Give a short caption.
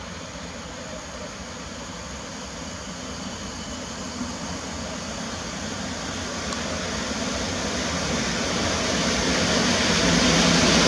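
An EP07 electric locomotive hauling a train of PKP Intercity passenger coaches runs into the station along the platform.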